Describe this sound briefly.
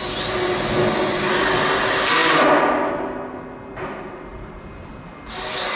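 Cordless drill driving self-tapping hex-head screws into galvanised tin sheeting, in several bursts of motor whine.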